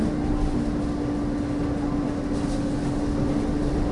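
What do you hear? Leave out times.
A steady low rumbling drone with one strong held humming tone, starting suddenly just after the opening and running on unchanged.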